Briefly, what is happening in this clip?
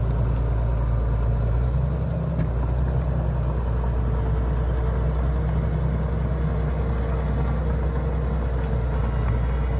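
Crawler bulldozer's diesel engine running steadily as the machine pushes over brush and small trees while clearing land.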